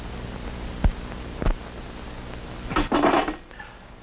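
Two sharp clinks of tableware about half a second apart, then a short clatter near the end, over the steady hum and hiss of an old film soundtrack.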